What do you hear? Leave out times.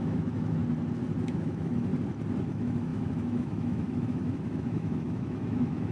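Steady low mechanical rumble with a constant hum, unchanging throughout, with a few faint ticks.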